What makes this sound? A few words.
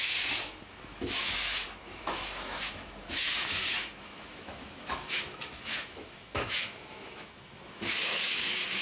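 grout float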